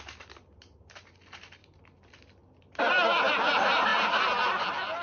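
Plastic sachet of a birth-control pill pack being handled close to the microphone: faint small clicks and rustles at first, then about three seconds in a sudden loud crinkling that slowly fades.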